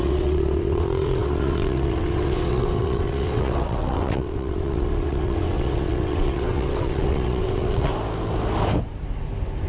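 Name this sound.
dirt bike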